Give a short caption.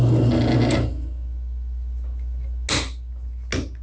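A homemade bench drill press driven by a washing-machine motor runs with a steady hum while an 8 mm bit drills through 5 mm steel plate without stalling.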